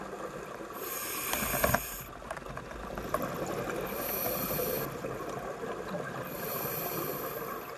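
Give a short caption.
Scuba diver breathing through a regulator underwater.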